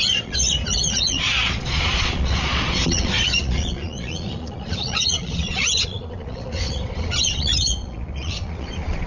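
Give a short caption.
Flock of rainbow lorikeets screeching and chattering, with loud harsh squawks.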